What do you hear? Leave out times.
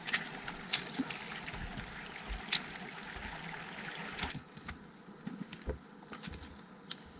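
Shallow mountain stream trickling over rocks, with many small splashing clicks.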